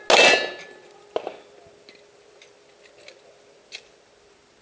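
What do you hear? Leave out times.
Handgun shots fired in strings, with steel targets ringing.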